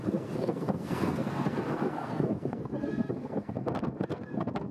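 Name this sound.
vehicle wind noise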